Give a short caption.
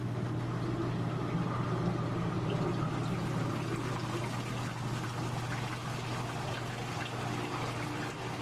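1949 Maytag AMP automatic washer in its final spin: the motor hums steadily while the pump drains the warm rinse water out of the spinning tub, with a steady rush of swirling water.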